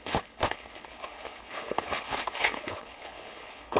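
A metal spoon chopping and scraping through powdered detergent ingredients to break up clumped borax: crunchy scraping with two sharp knocks in the first second and another at the very end.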